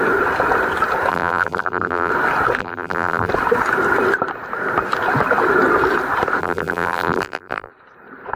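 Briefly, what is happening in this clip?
Muffled underwater sound picked up by a submerged camera.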